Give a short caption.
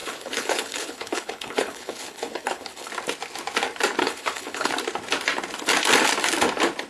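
Plastic packaging crinkling and crackling as it is handled.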